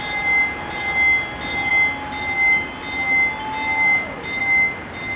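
Railroad crossing bells ringing in steady repeated strokes, about one and a half a second, while the barrier booms lower to close the road. The ringing stops near the end. A short falling tone comes about three and a half seconds in, as the booms come to rest.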